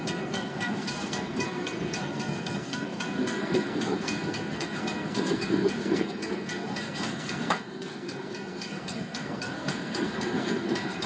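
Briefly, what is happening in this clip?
Freight train of covered hopper and tank cars rolling past, its wheels clicking over the rail joints. A mechanical grade-crossing bell rings steadily over it.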